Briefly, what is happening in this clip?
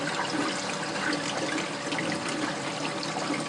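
Water trickling and splashing in an aquarium sump, a continuous wash of small drips and splashes with a steady hum underneath.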